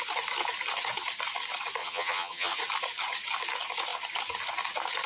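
Steel spoon beating dalgona coffee mix (instant coffee, sugar and water) by hand in a stainless steel bowl: fast, continuous clicking and scraping of spoon against metal as the mixture is whipped toward a froth.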